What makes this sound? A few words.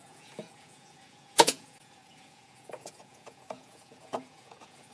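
nail gun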